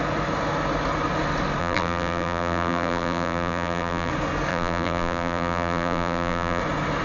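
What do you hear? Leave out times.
JCB 4DX backhoe loader's diesel engine running steadily while the backhoe digs.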